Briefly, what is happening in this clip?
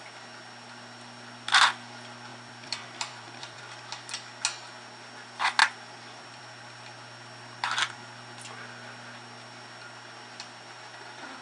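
Solder flux crackling and spitting as a hot soldering iron wicks old solder into copper desoldering braid on a steel tremolo claw.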